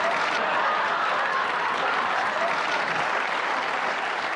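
Sitcom audience applause, a steady mass of clapping with a few voices in it, slowly tapering off.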